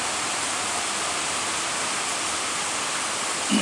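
Steady, even hiss of background noise, unchanging throughout, with a short low voice sound just before the end.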